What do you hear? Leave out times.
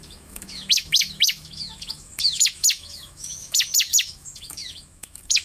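Bar-winged prinia (ciblek) calling: sharp, high chirps in quick bursts of a few notes at a time.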